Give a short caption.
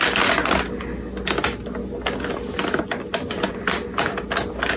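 Ballpoint pen writing on a brown paper bag: a run of short, irregular scratching strokes.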